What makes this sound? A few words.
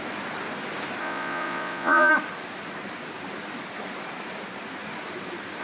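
running water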